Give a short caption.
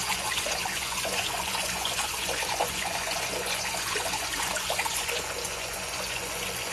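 Bathroom sink faucet running steadily, the stream splashing into the basin and into the open beak of a rubber chicken toy.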